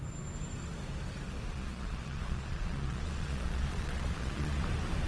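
City street ambience dominated by a steady low rumble of road traffic, slowly growing louder.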